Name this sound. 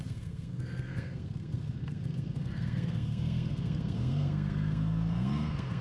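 dirt bike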